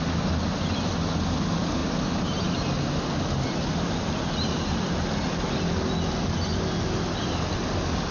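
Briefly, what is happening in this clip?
Steady outdoor background noise with a low rumble, and faint bird chirps here and there.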